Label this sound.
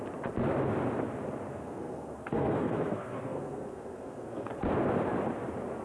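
fireworks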